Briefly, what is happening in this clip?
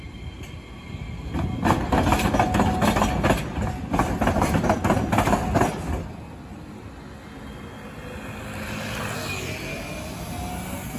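Iyotetsu 5000-series low-floor tram running over the diamond crossing, its wheels clattering across the rail gaps in a quick run of sharp clacks over a low running rumble.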